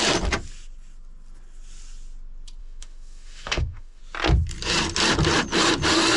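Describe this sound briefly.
Power tool cutting a speaker hole in a boat panel in short runs.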